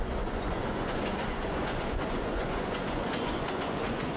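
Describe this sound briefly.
New York City subway train running along an elevated line past the station platform, its wheels on the rails making a steady, loud rush.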